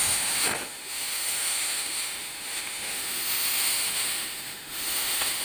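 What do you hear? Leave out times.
Dry, ripe rice stalks rustling as they are parted and pushed aside by hand.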